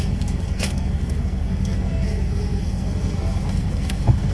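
Steady low rumble of a car's engine and body heard from inside the cabin, with a few faint clicks.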